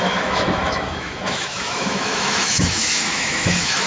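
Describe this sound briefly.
High-pressure car-wash spray hissing against the car's body and windshield, heard from inside the cabin, swelling and easing as the jet moves.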